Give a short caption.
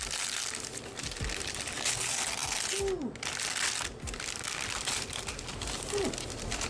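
Shiny foil gift wrap crinkling and tearing in irregular bursts as a present is ripped open by hand.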